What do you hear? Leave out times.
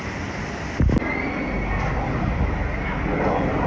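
Distant jet airliner passing high overhead.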